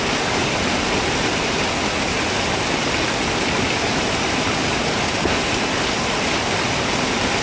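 Steady rain falling on leaves and a tiled roof, an even hiss. A single small tick sounds a little past halfway.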